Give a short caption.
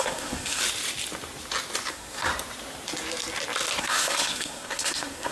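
A cardboard trading-card box being opened by hand and its foil-wrapped card packs pulled out, with irregular crinkling and rustling.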